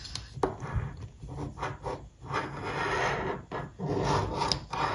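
A coin scraping the scratch-off coating from a lottery ticket in a run of short rasping strokes.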